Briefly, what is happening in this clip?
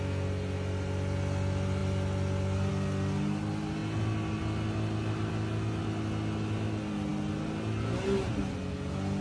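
Side-by-side UTV engine running at a steady speed while driving along a snowy trail, heard from inside the cab.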